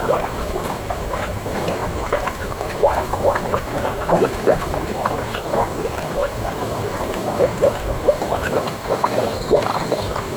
Caldara di Manziana - Small mud pools
A little puddle with boiling mud. Some crickets and bird chirps in the distance, along with other animals calls fro the near wood.
The audio has been cropped to eliminate plane's noises from the near airport.
No other modifications has been done.
TASCAM DR100 MKII